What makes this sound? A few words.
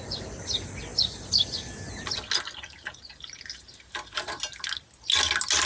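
liquid pouring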